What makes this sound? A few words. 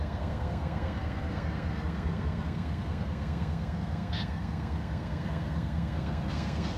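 diesel locomotive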